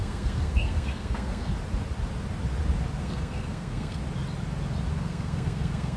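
Outdoor garden ambience: a steady low rumble with a few short, faint bird chirps, two close together about half a second in and another a few seconds later.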